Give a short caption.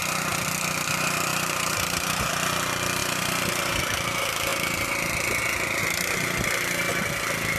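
Small engine of a mini garden tiller running steadily while its tines churn soil.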